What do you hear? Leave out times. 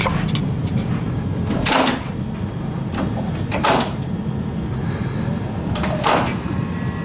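A door rattling in its frame.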